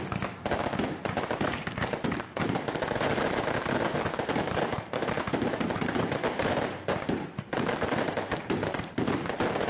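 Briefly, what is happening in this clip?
A long, dense barrage of firecrackers going off in rapid, almost unbroken crackling bangs.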